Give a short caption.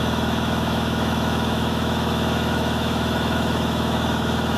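Kohler M18 horizontally opposed twin-cylinder engine in a Cub Cadet 1882 garden tractor, running at a steady speed.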